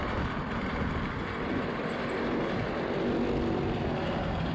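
Road traffic heard from a moving e-bike, with wind rumbling on the microphone and a vehicle engine droning in the middle.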